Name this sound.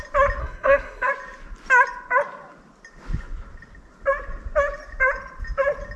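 dog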